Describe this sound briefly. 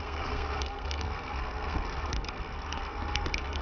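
Wind rushing over the microphone of a camera riding on a fixed-gear racing bike at race speed, a steady heavy buffeting. Road noise and frequent small clicks and knocks run through it.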